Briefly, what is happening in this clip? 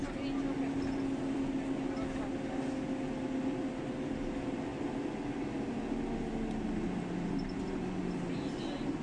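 Interior of a moving electric tram.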